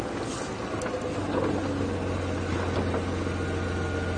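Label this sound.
vehicle engine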